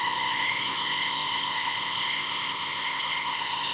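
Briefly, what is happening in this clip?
Flatbed tow truck's drive wheels spinning on ice, a high wavering whine as the tires lose traction on the icy hill.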